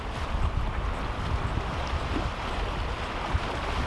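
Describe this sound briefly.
Small waves washing and breaking over shoreline rocks, a steady rushing hiss, with wind rumbling on the microphone.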